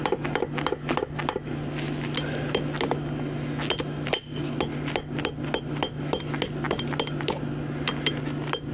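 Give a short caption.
Hand hammer forging a hot railroad spike on the anvil of a steel bench vise.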